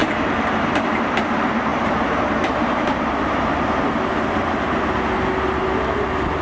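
An InterCity 125 High Speed Train with its rear Class 43 diesel power car passing: a steady train noise with the power car's engine running, and sharp clicks of wheels over rail joints every half second to a second.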